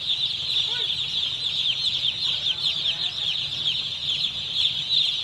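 Thousands of day-old broiler chicks peeping at once: a dense, steady chorus of overlapping high-pitched cheeps, with a faint low hum beneath.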